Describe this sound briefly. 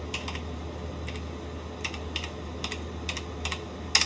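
Computer keyboard being typed on: separate key presses at an uneven pace.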